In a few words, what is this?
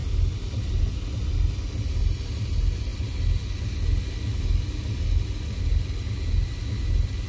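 boat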